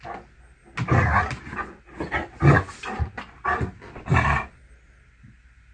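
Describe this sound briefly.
Long-haired cat growling and hissing in a series of short bouts, the defensive sounds of a cat lying on her back facing a Great Dane whose nose is close to her.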